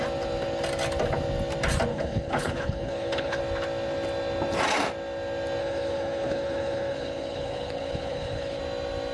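Ratchet and socket on an oil drain plug, a few sharp clicks in the first three seconds as the plug is loosened, then a short burst of noise about five seconds in as it comes free. A steady hum sits underneath.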